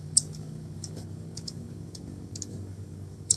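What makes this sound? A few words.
hummingbird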